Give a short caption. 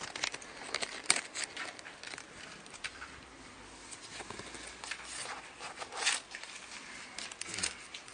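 Scattered light clicks, scrapes and rustles of a cat pawing at a woven strap toy dragged through the gap between a glass door panel and its wooden frame.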